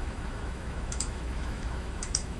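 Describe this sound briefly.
About four faint computer mouse clicks, spread out and sudden, over a steady low hum.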